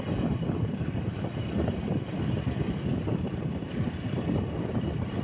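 Steady rumble of a moving road vehicle, with wind buffeting the microphone.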